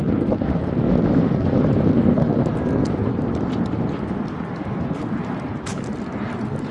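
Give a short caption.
Wind buffeting the microphone in a steady low rush, with scattered small cracks and scrapes from the twigs and branches of a bare tree as a man climbs through it.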